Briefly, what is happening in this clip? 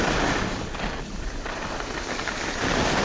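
Skis hissing and scraping over packed, groomed snow, with wind rushing over the microphone.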